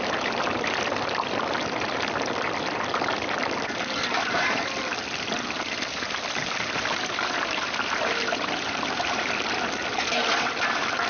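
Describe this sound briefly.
Whole marinated country chickens deep-frying in a large pot of hot sesame (gingelly) oil.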